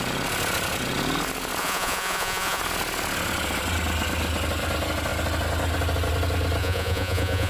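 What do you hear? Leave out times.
Honda NS250F's two-stroke V-twin engine, running again after a long lay-up.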